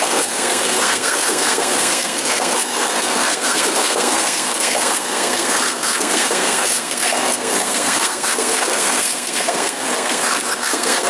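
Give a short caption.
Automatic relay assembly machine running: a faint, dense, continuous clicking and rattling from its moving parts.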